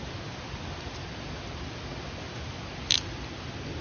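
A stick being worked by hand for firewood, with one short, sharp crack from the wood about three seconds in. Steady wind noise runs underneath.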